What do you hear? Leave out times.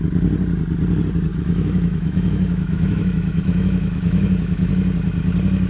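Yamaha R1's crossplane inline-four, breathing through an Akrapovic exhaust, idling steadily.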